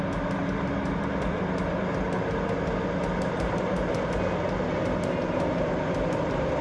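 Diesel switcher locomotive running steadily as it moves passenger coaches slowly through a rail yard, its engine droning, with frequent light ticks over the top.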